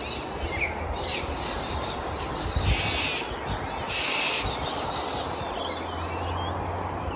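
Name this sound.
bird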